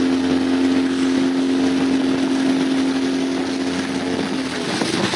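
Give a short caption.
Motorboat engine running at a steady speed, a constant hum.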